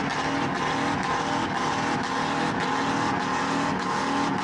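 Pickup truck engine run hard under load while it drags a weight-transfer pulling sled across the dirt, with sharp clicks about twice a second over the engine noise.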